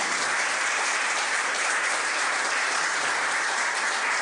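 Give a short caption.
Audience applauding: many people clapping steadily at the close of a talk.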